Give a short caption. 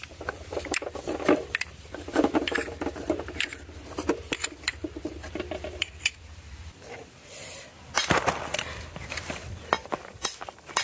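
Small terracotta clay pots knocking and clinking against each other and on an aluminium tray as they are set down, a string of sharp knocks.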